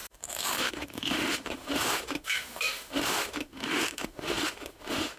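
Crunchy chewing: a mouthful of breakfast cereal being munched, one crunch after another, about two a second.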